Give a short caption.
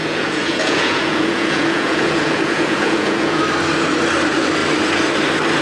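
Construction site noise: machinery running steadily with a constant low hum.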